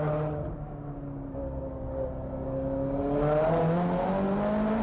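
Straight-piped Ferrari 430 Scuderia V8 heard from inside the cabin under hard driving. Its note eases down for a couple of seconds, then climbs steadily as the car accelerates. Near the end it breaks and drops in pitch on an upshift.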